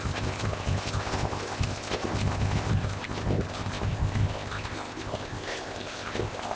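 Small lake waves lapping and splashing against pebbles and rocks at the water's edge: a steady wash with many small splashes. It cuts off abruptly near the end.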